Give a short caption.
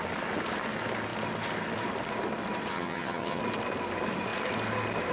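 Fat-tire electric bike riding along a gravel dirt road: a steady rush of tyre and wind noise, with a thin, steady whine from the electric motor.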